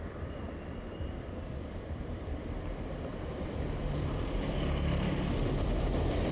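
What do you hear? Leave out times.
Street traffic.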